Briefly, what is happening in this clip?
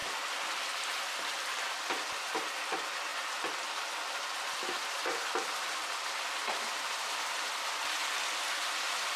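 Beef mince, chilli and green beans sizzling and steaming in a frying pan, a steady hiss with water just added to the pan.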